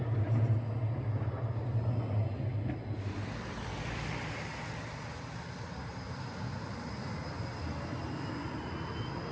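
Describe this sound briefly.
Škoda 26T low-floor electric tram running past on street track: steady rumble of wheels on the rails.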